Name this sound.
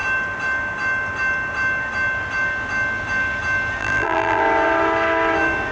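train horn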